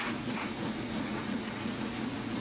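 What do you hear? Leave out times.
Paper pages and cards of a handmade journal being handled and turned: soft rustles and light taps scattered throughout.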